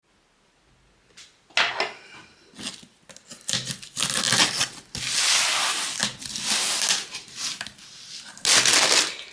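Plastic packaging and a cardboard box rustling and crinkling as they are opened by hand, in irregular bursts with the loudest around four and a half and nine seconds in.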